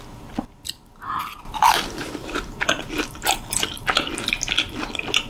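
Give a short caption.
Close-miked eating of Korean street food.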